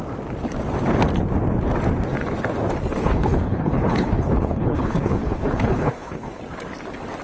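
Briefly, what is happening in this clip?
Wind buffeting the camera microphone over the rumble and rattle of a Giant Trance 1.5 27.5" full-suspension mountain bike riding a dirt forest trail.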